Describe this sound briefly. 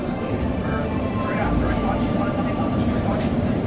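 Running noise inside a REM automated light-metro train moving along the track: a steady rumble with a faint whine, and passengers' indistinct voices under it.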